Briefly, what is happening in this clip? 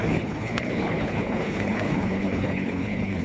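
Motocross bike's engine running while riding, heard close up from a camera mounted on the bike, with wind rushing over the microphone.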